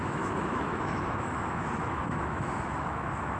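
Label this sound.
ambient noise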